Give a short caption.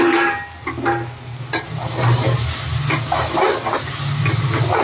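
A metal utensil scraping and stirring vegetables and spices frying in an aluminium pressure cooker, with irregular scrapes over a steady sizzle. The vegetables are in the last minute of being fried.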